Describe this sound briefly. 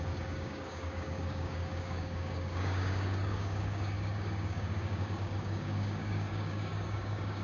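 Oliver 1750 tractor engine running steadily at road speed, heard from the driver's seat.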